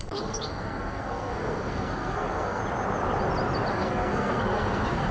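Outdoor ambience: a steady, even rush of noise with a low, shifting rumble, and a few faint, short high chirps.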